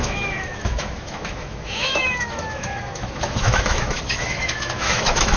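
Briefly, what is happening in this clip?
Racing pigeon's wings clattering briefly as it is released, ending in a louder knock.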